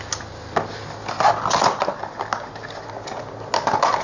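Retail packaging being handled as a small flashlight is taken out of its box: a scatter of short clicks and crinkles, bunched about one and a half seconds in and again near the end.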